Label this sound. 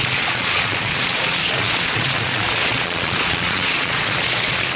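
floodwater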